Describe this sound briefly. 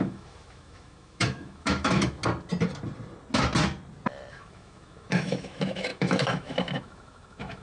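Handling noise in a toy kitchen: small cabinet doors being opened and plastic mixing bowls lifted out and set down on the counter, a run of irregular clacks, knocks and rubs with short pauses between.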